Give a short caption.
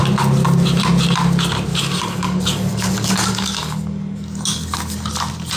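Bristle paint brush scrubbing the metal and plastic parts of a CCTV camera housing in a bowl of soapy water.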